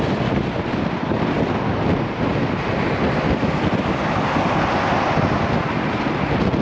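Loud, steady rushing noise with a low rumble underneath, starting suddenly just before and holding even throughout.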